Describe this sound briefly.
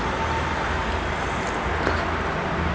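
Eating by hand close to a lapel microphone.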